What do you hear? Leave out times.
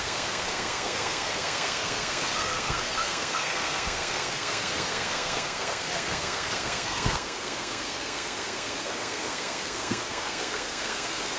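Water discharged from the side outlets of Tsujunkyo Bridge, a stone arch aqueduct, falling in a heavy cascade onto the rocks and river below.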